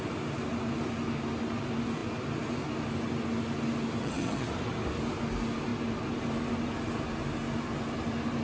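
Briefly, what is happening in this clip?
Steady machine hum with an even rushing fan noise and a constant low tone, unchanging throughout: cooling equipment running.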